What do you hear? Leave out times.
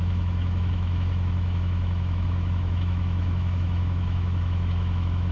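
Cessna 150J's Continental O-200 four-cylinder engine and propeller running at low taxi power, heard inside the cabin: a steady low drone whose pitch shifts slightly up and down a few times.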